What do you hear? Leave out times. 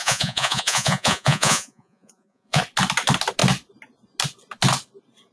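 Typing on a computer keyboard.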